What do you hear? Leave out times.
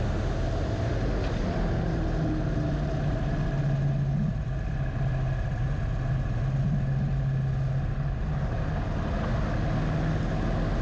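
Harley-Davidson Dyna Low Rider's V-twin engine running under load, mixed with heavy wind rush on the microphone at speed.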